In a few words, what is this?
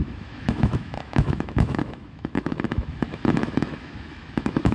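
fireworks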